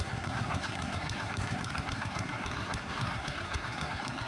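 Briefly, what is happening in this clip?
Yanmar single-cylinder diesel engine of a Quick G1000 two-wheel hand tractor running steadily under load as its cage wheels churn through paddy mud.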